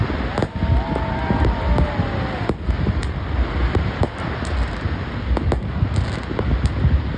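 Fireworks display going off continuously: many sharp bangs and crackles over a low rumble. A few whistles glide up and down between about a half and two seconds in.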